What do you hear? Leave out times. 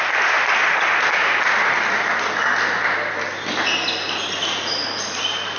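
Table tennis hall ambience.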